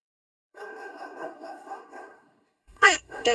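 A dog barking a few times in short, sharp barks near the end, after a softer, muffled sound about half a second in.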